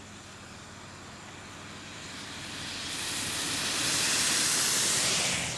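A vehicle passing on wet pavement: the hiss of tyres on the water-covered road swells over a few seconds, peaks, and fades.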